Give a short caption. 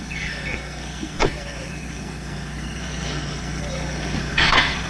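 Rainforest ambience.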